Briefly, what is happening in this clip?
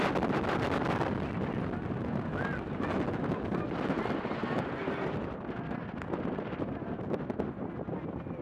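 Wind rushing over a phone microphone while moving along a road, with a steady vehicle running noise underneath.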